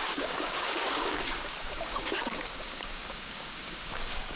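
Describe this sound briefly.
Trout stream water flowing.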